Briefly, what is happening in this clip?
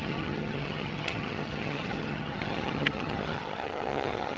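Electric mountain bike's motor whining steadily under pedal assist on a climb in its highest assist mode.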